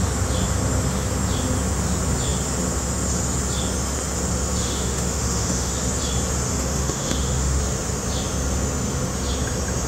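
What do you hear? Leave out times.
Insects singing.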